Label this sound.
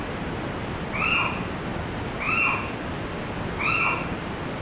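animal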